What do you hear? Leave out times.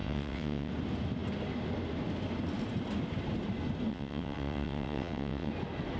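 Electric multiple-unit commuter train passing close by, a steady loud rumble with wheels clattering over rail joints and a faint high whine.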